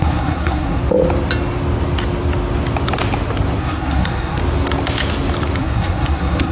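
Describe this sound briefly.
Makita DTD156 18V impact driver being handled: scattered light clicks as a bit is changed in its quick-release chuck.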